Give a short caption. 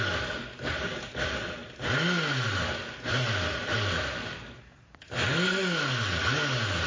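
Countertop blender blending milk, banana and Oreos. A few scattered knocks come first.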